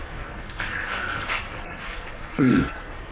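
Low, steady room noise, then near the end a man's single drawn-out word, "Well", falling in pitch.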